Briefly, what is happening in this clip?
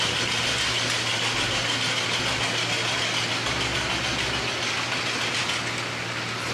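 Moser Rides drop-tower ride's machinery running with a steady low hum and hiss as the seat carriage climbs the tower.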